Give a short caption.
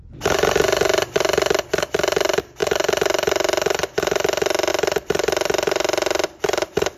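Airsoft electric gun firing full-auto at close range, a dense continuous rattle of rapid shots.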